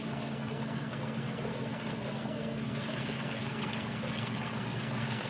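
Praxis twin-tub washing machine's wash motor running, churning the tub of rinse water: a steady low motor hum under even sloshing water noise, during the fabric-softener rinse.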